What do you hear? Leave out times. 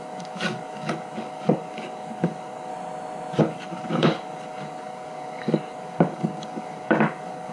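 Handling noise: about ten scattered clicks and knocks as a LiPo battery, its wire leads and a metal soldering jig are moved about and set down on a wooden desk, over a steady hum.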